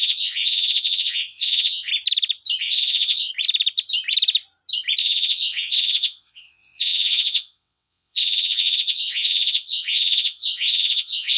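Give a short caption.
Female prinia (prenjak betina) calling in a long run of fast, dry trilled notes, repeated almost without pause.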